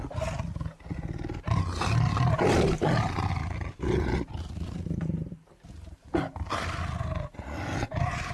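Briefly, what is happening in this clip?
Tiger roaring over and over: a run of deep, rough roars with short breaks between them.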